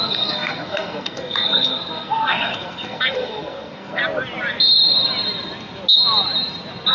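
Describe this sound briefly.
Referee's whistle blown several times.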